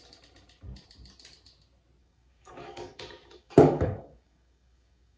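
Small clicks and rustles of hair being wound on a curling iron and pinned up with clips, with a sharper knock about three and a half seconds in.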